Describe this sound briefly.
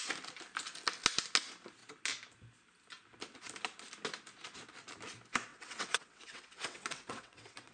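Clear plastic blister packaging being handled and flexed, crinkling and crackling in irregular clicks, with a couple of brief lulls.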